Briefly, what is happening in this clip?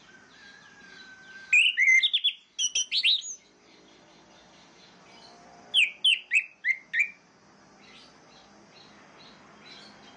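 Orange-headed thrush singing.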